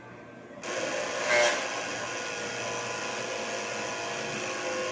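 Corded electric hair clippers switched on about half a second in, then running with a steady buzz.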